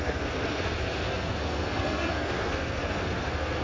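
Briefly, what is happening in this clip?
Steady low drone of a boat engine, mixed with a constant rush of wind and water.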